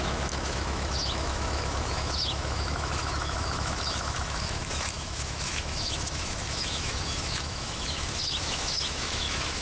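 Outdoor ambience: short bird chirps recurring over a steady low rumble, with a buzzing trill for about two seconds starting around two and a half seconds in.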